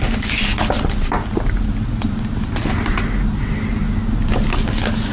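Paper pages of a stapled CD booklet being turned and handled: faint rustles and small ticks, with one sharper tick about one and a half seconds in.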